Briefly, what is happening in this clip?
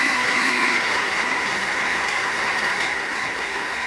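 Electric countertop jug blender running at full speed, blending a thick avocado, soy milk and chocolate powder mixture until smooth.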